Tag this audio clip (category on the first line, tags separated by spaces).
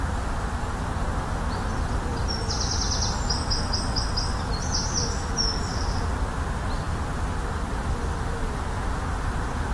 Soundscapes > Nature
alice-holt-forest field-recording meadow natural-soundscape nature raspberry-pi